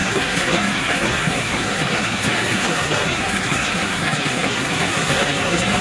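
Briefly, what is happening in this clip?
Steady rain: an even, unbroken rushing noise.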